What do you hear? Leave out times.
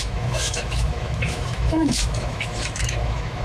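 Eating sounds: chewing and scattered mouth clicks as rice and fried pork are eaten by hand, over a steady low hum.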